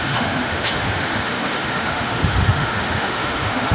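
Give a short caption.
Steady rush of flowing water, with scattered faint clicks.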